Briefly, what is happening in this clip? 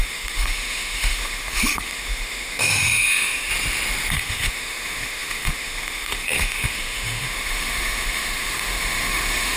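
Golf cart driving over a wet gravel road: a steady running hum with scattered knocks and rattles as it goes over bumps.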